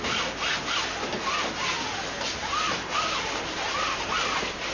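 A hand rubbing and smearing wet oil paint across a stretched canvas in repeated strokes, about three a second, with small squeaks of skin on the paint surface.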